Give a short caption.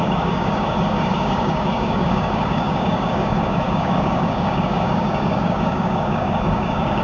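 Diesel locomotive of a standing passenger train idling, a steady unchanging engine drone.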